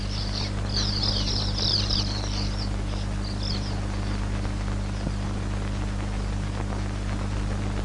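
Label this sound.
sand martins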